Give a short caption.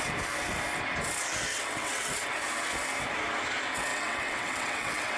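Wood lathe running with a turned wooden spindle spinning, while hand-held sandpaper rubs against the turning wood. The steady motor hum and the rough rubbing noise hold throughout.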